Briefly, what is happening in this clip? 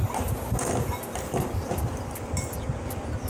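Close-miked eating sounds: chewing and mouth smacking on stir-fried noodles, with sharper clicks and clinks of a metal fork against a glass bowl.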